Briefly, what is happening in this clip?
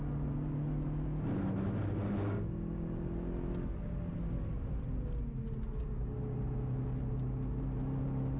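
VW Golf 7 GTI TCR's turbocharged four-cylinder engine running hard on track, with the pitch stepping and sliding as it changes gear and revs.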